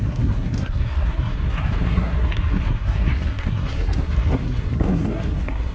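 Wind buffeting a helmet-mounted action camera's microphone while riding a mountain bike along a trail, a steady low rumble with scattered small clicks and rattles from the bike moving over the ground.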